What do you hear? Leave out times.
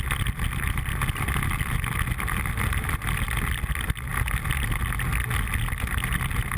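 ATV engine running steadily as the quad rides along a rough dirt trail.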